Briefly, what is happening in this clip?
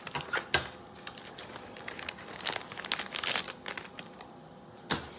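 Crinkling and rustling of foil booster-pack wrappers and card packaging being handled, in irregular short crackles with scattered light clicks.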